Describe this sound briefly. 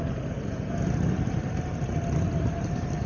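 Motorcycle engines running as a group of motorcycles rides off together. The engine note rises and falls several times with acceleration and gear changes.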